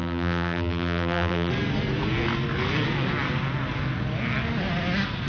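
Dirt bike engines: a 300 cc two-stroke motocross bike running at low revs, with other bikes revving up and down on the track.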